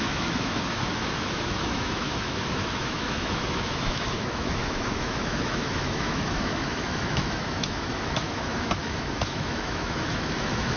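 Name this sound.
river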